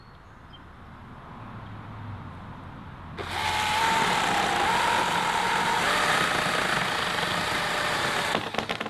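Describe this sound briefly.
Husqvarna electric chainsaw run in four bursts, two short and two long, while cutting a notch into a tree branch. Its motor whine rises as the trigger is squeezed and winds down on release each time.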